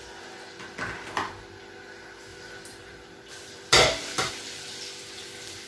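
A cooking utensil knocking and scraping against an aluminium wok while minced garlic is stirred in hot oil: a few light taps, then two sharp clanks about three and a half seconds in.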